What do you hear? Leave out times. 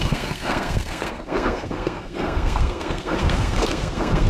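Factor gravel bike riding a dirt forest singletrack: tyres rolling over dirt and leaves, with frequent irregular knocks and rattles as the bike jolts over roots and stones.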